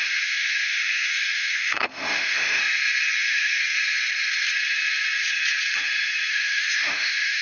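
Aerosol can of self-etching primer spraying through a snap-on trigger handle: a steady hiss, broken once for a moment about one and a half seconds in.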